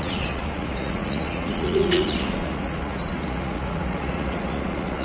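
A few short, high bird chirps over steady low outdoor background noise.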